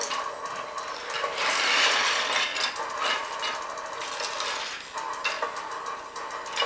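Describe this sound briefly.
Small hard plastic model-kit parts being handled, knocking and clicking on a tabletop and against each other as they are sorted and snapped together, with paper rustling in swells.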